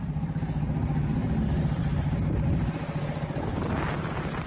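Motorcycle engine running as the bike rides along, getting a little louder from about a second in and easing off again after about three seconds.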